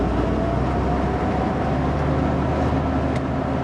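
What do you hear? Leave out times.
The engine and drivetrain of a WWII-era DUKW amphibious truck (a "duck") running on a paved road, over tyre and road noise. A whine wavers up and down in pitch as the vehicle changes speed.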